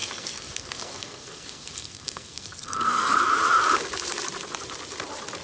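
Electric motors of a Bajaboard GX4 off-road skateboard whining under throttle, loudest for about a second around three seconds in and briefly again near the end. Dry leaves and twigs crackle under its tyres throughout.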